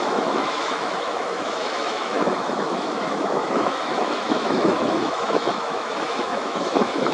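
Wind blowing in gusts, a rough rushing noise that rises and falls.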